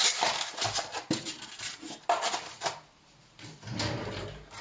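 Kitchen handling noises: several sharp clicks and knocks about a second apart as an egg is taken from a plastic egg carton, then a brief lull and a stretch of quieter rummaging.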